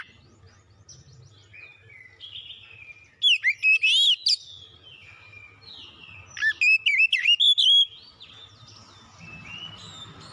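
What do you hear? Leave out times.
Oriental magpie-robin singing loudly.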